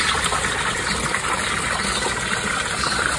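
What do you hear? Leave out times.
Steady trickling and splashing of running water from a backyard pond fountain.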